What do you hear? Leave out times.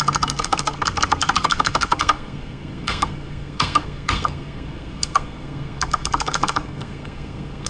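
Akko Horizon 3087 tenkeyless mechanical keyboard with clicky Akko Blue switches and PBT double-shot Cherry-profile keycaps being typed on. Runs of fast, dense typing alternate with spells of slower, separate keystrokes, each a sharp click.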